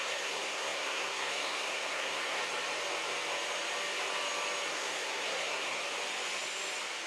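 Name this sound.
torch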